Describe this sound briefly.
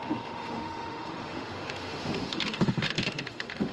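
Wind and water against a small boat.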